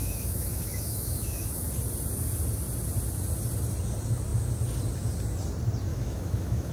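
High, shrill chirring of insects that thins out and fades about halfway through, over a steady low rumble.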